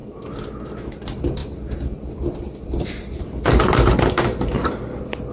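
Mostly near silence, broken about three and a half seconds in by a short run of faint clicks and rattles as the plastic display cover of a ductless mini-split indoor unit is worked loose with a screwdriver, then a few single ticks.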